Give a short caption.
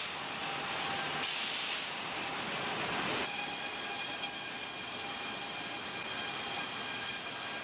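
Sawmill machinery running as large timbers are sawn and moved on the carriage and rollers.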